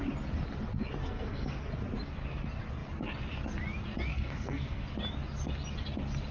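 Footsteps on a concrete sidewalk, a steady walking pace of about two steps a second, with a few bird chirps midway.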